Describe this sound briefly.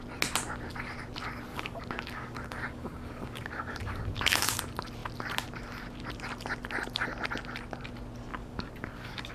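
A Chihuahua gnawing and crunching a crispy dried duck knee-cartilage treat, with irregular crunches and snaps.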